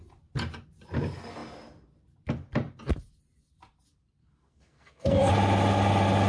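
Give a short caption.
A few light knocks and clicks of tooling being handled.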